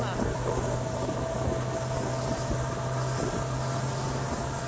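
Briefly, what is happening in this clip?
Outboard motor running steadily at speed while towing, over wind buffeting the microphone and the rush of the wake.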